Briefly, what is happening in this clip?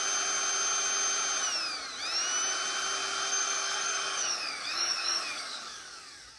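Corded Makita electric drill with a 10 mm chuck running with no load.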